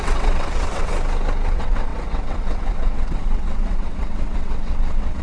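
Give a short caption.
Ford Ranger pickup driving on a dirt road, heard from inside the cab: a steady low rumble of engine and tyres.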